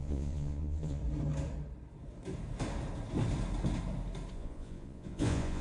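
Steel reinforcing wire mesh clinking and rattling under a worker's boots as he walks across it and bends to handle it, with a few thuds, loudest just past the middle and near the end, over a steady low drone.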